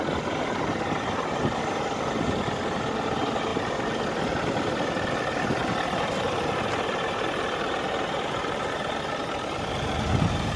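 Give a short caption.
2012 Scania G400 tractor unit's six-cylinder diesel engine idling steadily.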